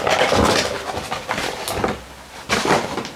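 Cardboard and plastic packaging of a Pokémon card collection box being handled, rustling and clicking in three short bursts as the jumbo card comes out.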